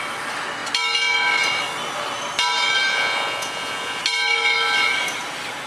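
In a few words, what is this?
steam locomotive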